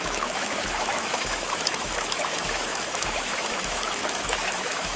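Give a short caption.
Steady sound of running water, like a flowing stream.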